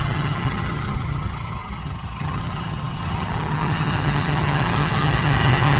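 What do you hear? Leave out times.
New Holland TS90 tractor's diesel engine working under load as it pushes hard soil with its front blade.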